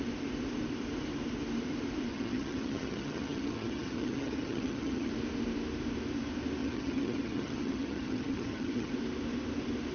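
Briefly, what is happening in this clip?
BS3 state-transport bus's diesel engine running steadily at highway cruising speed, heard from inside the bus's cabin with road noise.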